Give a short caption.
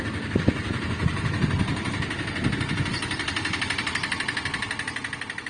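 Mahindra Arjun Ultra-1 555 DI tractor's diesel engine running with a steady, rhythmic firing beat.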